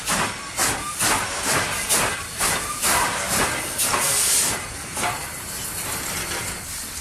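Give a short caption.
Steam locomotive chuffing.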